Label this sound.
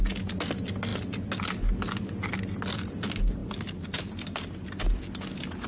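film soundtrack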